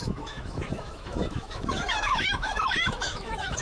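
Background chatter in a busy hallway. About two seconds in comes a short run of high-pitched, wavering squeals from a young person's voice, the loudest part.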